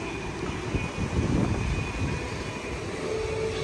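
Wind buffeting the microphone on an open ship deck: a steady rushing noise with uneven low rumbles.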